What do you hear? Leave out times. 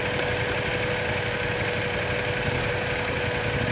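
Motorcycle engine running steadily at low speed, heard from a camera mounted on the bike.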